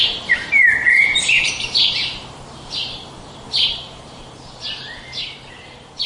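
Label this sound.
bird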